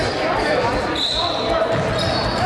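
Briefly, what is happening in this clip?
Basketball game in a large echoing gym: a ball bouncing on the hardwood court amid indistinct shouts and chatter from players and spectators.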